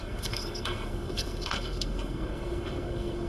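Light clicks and taps from a metal floppy drive and a plastic strip being handled and set down on a work mat, with one sharper click about one and a half seconds in, over a faint steady hum.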